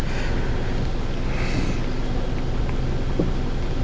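2016 Hyundai Elantra 2.0 GDI engine idling with a steady low hum. About three and a half seconds in, a faint click from the rear of the car: the evap canister close valve, normally open, shutting to seal the evaporative system for the scan tool's leak test.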